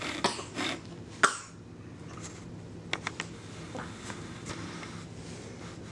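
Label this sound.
baby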